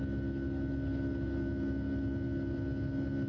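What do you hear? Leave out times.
Jet airliner cabin noise from a window seat in flight: the engines and airflow make a loud, steady drone, with a constant low hum and a thin high whine over it.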